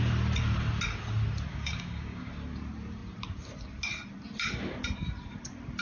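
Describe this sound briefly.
Metal spoon clinking and scraping against a ceramic plate while eating, several separate sharp clinks.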